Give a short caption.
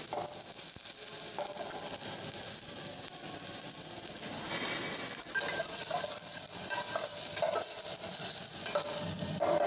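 Chopped onion, garlic and ginger sizzling in hot oil in a stainless steel saucepan, with a metal ladle stirring and scraping against the pan at intervals.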